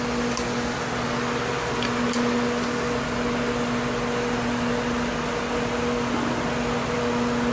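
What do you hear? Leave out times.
Steady low electrical hum over background hiss.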